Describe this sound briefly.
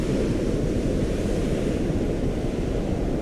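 Stormy open-sea ambience: a steady low rumble of waves and wind.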